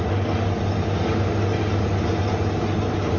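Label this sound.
machine motor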